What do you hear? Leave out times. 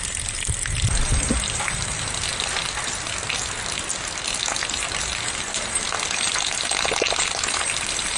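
Tabletop pot fountain running: water pouring from a tilted jug into a small bowl and trickling down into the basin, a steady light splash and patter with many small drips. A few low rumbles come and go underneath.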